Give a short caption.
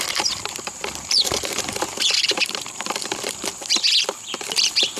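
A flock of small birds at a feeding spot, chirping in short calls one after another, with wing flaps among them.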